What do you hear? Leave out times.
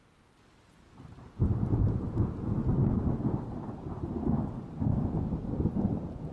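Rolling thunder.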